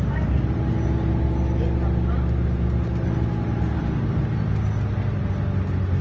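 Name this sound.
bus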